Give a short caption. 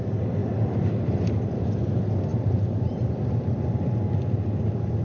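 Cabin noise of an Avianca jet airliner landing, heard from a window seat: a steady rumble of the jet engines and rushing air.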